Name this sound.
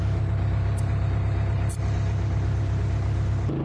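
engine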